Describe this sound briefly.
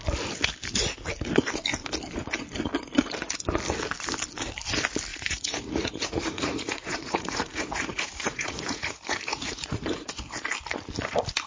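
Eating sounds.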